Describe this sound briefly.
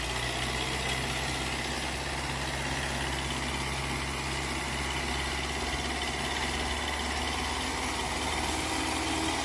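Tractor's diesel engine revving hard while pulling a trolley heavily overloaded with sugarcane.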